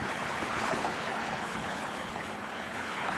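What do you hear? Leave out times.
Road traffic passing on the bridge roadway alongside.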